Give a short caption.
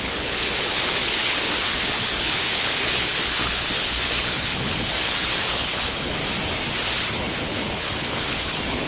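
Loud, steady static hiss on the audio of an analog FPV video-link recording from a model plane in flight, with no clear motor tone through it.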